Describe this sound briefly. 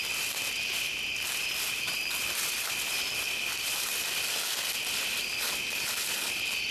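A steady, high-pitched trill of night insects.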